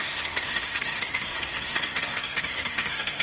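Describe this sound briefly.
Shop-built mill steam engine running, its belt turning an alternator.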